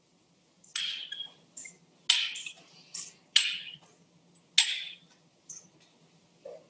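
A run of about seven light clinks and clacks, irregularly spaced, beginning about a second in, each short and dying away quickly.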